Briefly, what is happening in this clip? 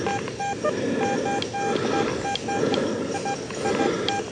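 Metal detector giving short, mid-pitched beeps, often in quick pairs or threes, again and again as the coil is swept over the grass. A soft rustle of the swings and footsteps in the grass runs beneath.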